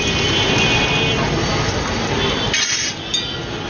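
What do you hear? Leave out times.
Metal spatula scraping and clinking on a large flat iron griddle as an omelette is turned.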